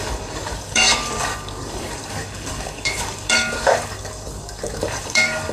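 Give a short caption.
Plastic slotted spatula stirring and scraping lamb, carrots and onion in a metal pot, with a faint sizzle from the frying. Several irregular sharp scrapes and knocks against the pot, some leaving a brief metallic ring.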